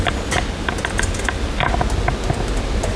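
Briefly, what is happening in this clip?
Laptop keyboard being typed on: scattered, irregular key clicks.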